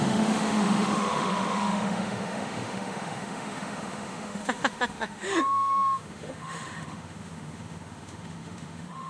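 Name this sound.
lawn mower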